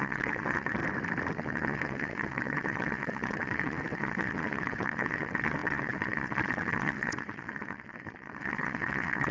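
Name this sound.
wind noise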